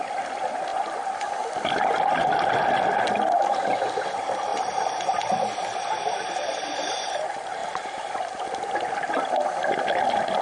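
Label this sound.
scuba bubbles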